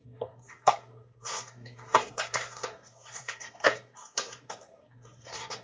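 Hockey card pack opened by hand: the wrapper crinkles and tears in a run of short crackles, with sharper snaps about half a second in and again about three and a half seconds in, over a low steady hum.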